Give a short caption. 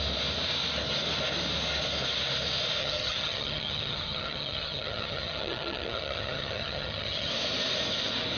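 Oxy-fuel gas cutting torch hissing steadily as its flame and oxygen jet cut into a steel gear.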